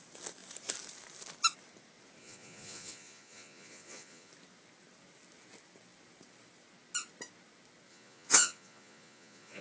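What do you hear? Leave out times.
Squeaker inside a plush gorilla toy squeaking as a puppy chews it: about five short squeaks.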